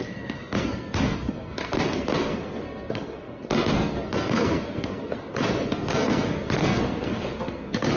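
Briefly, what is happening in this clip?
Street fireworks going off without a break: a rapid, dense run of bangs and crackling firecracker reports.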